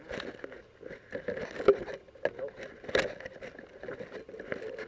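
Handling noise picked up by the small camera's own microphone: rubbing and scraping with several sharp knocks, the loudest about two and three seconds in, as the camera is pushed into a model rocket's cardboard body tube.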